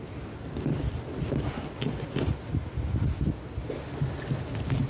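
Knife cutting through a conger eel's neck to take the head off: a string of irregular soft knocks and crunches against the cutting surface.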